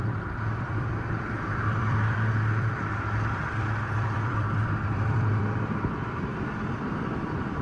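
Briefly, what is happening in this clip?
Model train rolling along its track, heard from a camera riding on it: a steady rumble of wheels on rail and the drive motor.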